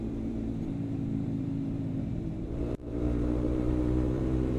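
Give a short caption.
Motorcycle engine pulling hard on the road, its note rising and falling with the revs over a rush of wind.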